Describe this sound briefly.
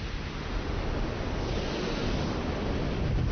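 Steady rush of water churning through a canal spillway, with wind buffeting the microphone.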